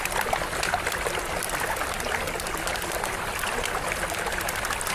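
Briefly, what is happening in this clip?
Steady sound of running water, like a trickling stream, with small ticks scattered through it.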